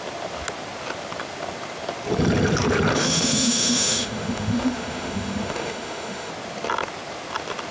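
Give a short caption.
Scuba diver breathing through a regulator underwater.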